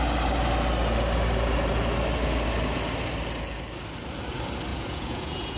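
A medium-size bus driving past with its engine running. The engine is loud at first and fades over about three seconds as the bus moves away, leaving a steady low background of engine noise.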